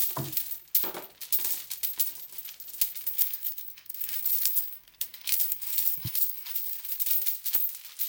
RATTLING CHAIN 2
For the 2021 version of Christmas Carol I recorded myself dragging and dropping and rattling a number of heavy chains. During the Marley Scrooge scene I would clip out segments from these recordings for the chain sounds.
carol, xmas